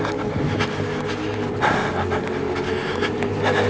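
A person walking fast on a dirt road and breathing hard, with one short louder rustle about two seconds in, over a steady low droning tone.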